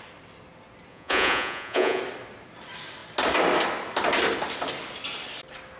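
A series of heavy thumps: two single ones about a second and a half and one and a half seconds in, each fading quickly, then a quicker run of knocks that stops abruptly near the end.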